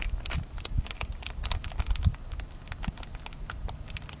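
Plastic packaging crinkling and crackling in irregular quick clicks as hands work open a small bag of jig heads.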